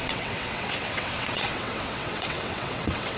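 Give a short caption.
Insects trilling steadily at a high pitch in tropical forest.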